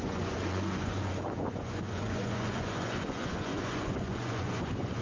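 Wheel loader's engine running as it drives through floodwater, with water rushing and splashing around its wheels. Wind buffets the microphone.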